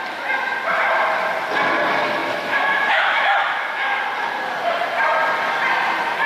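Dogs barking and yipping continuously, the calls overlapping and echoing.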